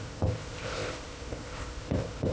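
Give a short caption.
Chest percussion over the lung fields: a fingertip striking a finger pressed flat on the chest wall.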